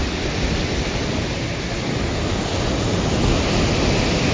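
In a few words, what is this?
surf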